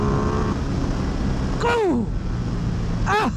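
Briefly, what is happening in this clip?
Ducati XDiavel's V-twin engine running under way with wind noise.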